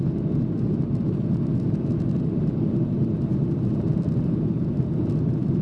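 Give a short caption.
Steady low cabin rumble of a Boeing 737-800 taxiing, its CFM56-7B engines at low taxi thrust, heard from inside the cabin by the wing.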